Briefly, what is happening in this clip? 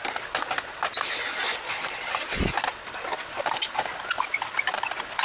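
Scattered light metal clicks and taps from a screwdriver and the cast throttle body and float bowl of a Rochester Model B carburetor being handled and screwed together on a steel workbench.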